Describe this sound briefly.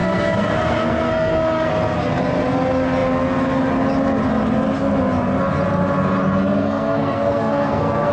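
Outboard engines of 850cc-class race boats running at high revs. Several engine notes overlap and their pitch drifts up and down as the boats run the course.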